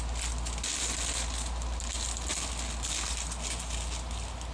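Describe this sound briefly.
Thin metallic foil sheet crinkling as it is handled and folded.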